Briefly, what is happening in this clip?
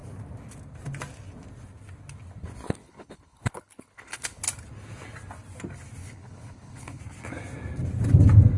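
Copper pipe and a metal pipe strap being handled against a concrete wall.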